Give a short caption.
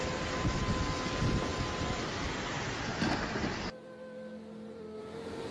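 Rushing floodwater with wind buffeting a phone microphone, a steady loud noise.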